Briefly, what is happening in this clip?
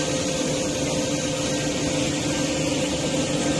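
Automatic PVC pipe threading machine running steadily: an even mechanical hum with a high hiss over it.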